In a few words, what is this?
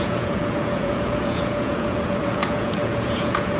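room tone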